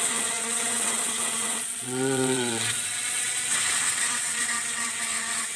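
Small handheld rotary tool running at a steady pitch, grinding the edge of a plastic trimmer head's line slot to take off the sharp edge that cuts the nylon trimmer line.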